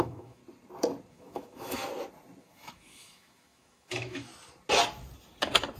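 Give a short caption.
Small plastic toys being handled on a plastic playset: figures set down with light clicks, and a toy shopping cart scraped and rolled across the plastic floor, in short irregular spells with quiet gaps between.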